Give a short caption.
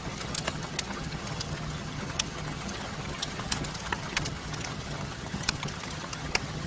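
Steady rain sound with scattered sharp crackles from a fireplace layered in, an ambience track for concentration.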